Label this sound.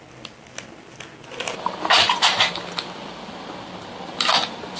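foam box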